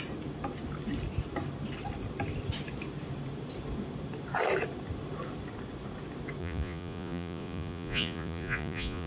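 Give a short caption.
Fingers mashing banana into milk-soaked rice in a steel bowl.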